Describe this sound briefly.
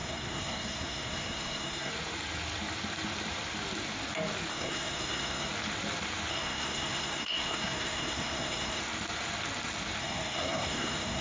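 Besan-battered potato bites frying in hot oil in a steel pan, with a steady light sizzle.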